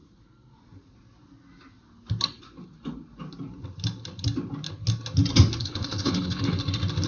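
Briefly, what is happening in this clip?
Black domestic straight-stitch sewing machine stitching cotton bedsheet fabric.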